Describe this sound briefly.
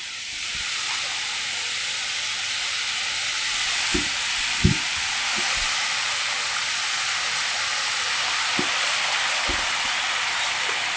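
Sliced pork sizzling as it fries in oil in a pan.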